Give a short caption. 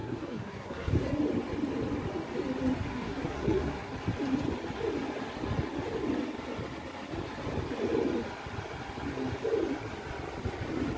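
Domestic pigeons cooing continuously, several birds overlapping, over a low rumble.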